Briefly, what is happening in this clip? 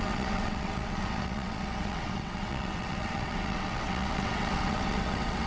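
Caterpillar 3126 diesel engine of a grapple truck running steadily while it powers the hydraulic grapple boom, with a steady whine above the engine note.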